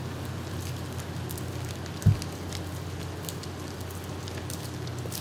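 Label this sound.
hum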